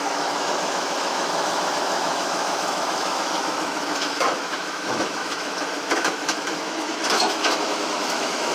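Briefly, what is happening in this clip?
Vehicle engine running steadily while driving through floodwater.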